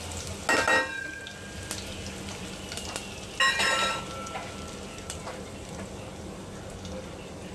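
Cumin seeds, curry leaves and star anise sizzling in hot oil in an aluminium pressure cooker: a tempering being fried. A few sharp metallic clanks ring out about half a second in and again near three and a half seconds in as the pot is stirred, and then the sizzle carries on steadily.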